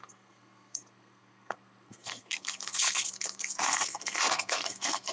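Foil trading-card pack wrapper crinkling and tearing as it is opened by hand, in a run of crackles that starts about one and a half seconds in and peaks shortly before the end.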